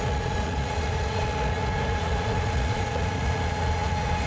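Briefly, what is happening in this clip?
Tractor engine running under steady load while a HitchDoc HDS8210 PTO-driven snowblower cuts through deep, hard-packed snow: a constant engine hum with a steady high whine over it from the blower.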